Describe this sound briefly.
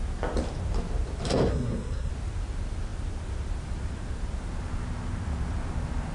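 Handling noise at a workbench as small magnets are set with CA glue into a plastic toilet flange.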